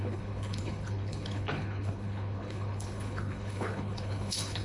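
People chewing a mouthful of food, with a few soft, short mouth clicks over a steady low hum.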